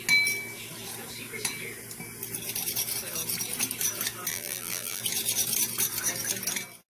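A spoon clinks once against a bowl with a short ring, about half a second in. From about two and a half seconds in, it stirs the dressing ingredients together in the bowl with a quick run of small scrapes and clicks. The stirring stops abruptly near the end.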